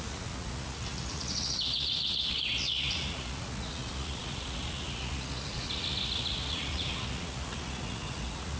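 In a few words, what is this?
bird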